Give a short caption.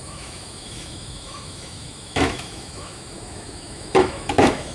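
Concrete blocks knocking together and being set down in a metal wheelbarrow.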